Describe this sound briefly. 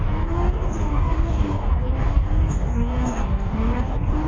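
Car engine revving hard, its pitch rising and falling over and over under throttle, with tyres squealing as the car drifts.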